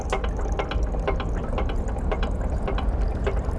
Caudebec-en-Caux, France - Fountain
Catching water to a Bayard fountain, because we don't have any liter of water, bottles are empy !